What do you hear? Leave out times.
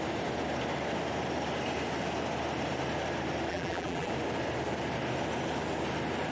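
Fiber cement board production line running: a steady machinery rumble like rolling equipment.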